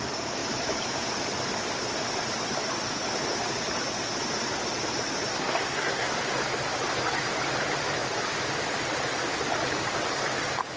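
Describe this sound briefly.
Steady rush of running water.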